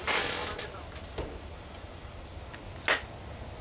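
Small handling noises from a mobile phone being held and moved: a brief rustle just after the start, a faint click, and a single sharp click about three seconds in.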